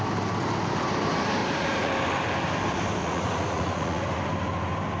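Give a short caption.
Bangla Mark full-feed combine harvester running steadily as it cuts and threshes rice: a continuous engine and machinery noise with a low steady hum.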